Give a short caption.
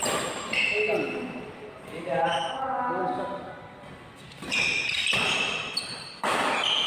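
Badminton rackets hitting a shuttlecock back and forth in doubles rallies.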